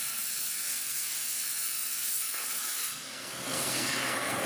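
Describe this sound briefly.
Hypertherm HD plasma torch on a bevel head cutting holes in a steel dome, a loud steady hiss.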